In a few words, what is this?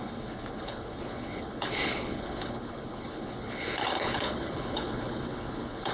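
room tone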